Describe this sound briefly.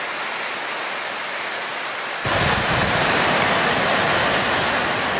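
Steady rushing hiss of storm wind and rain from Hurricane Sandy.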